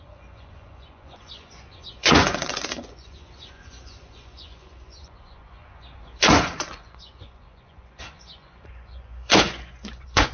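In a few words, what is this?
arrow impact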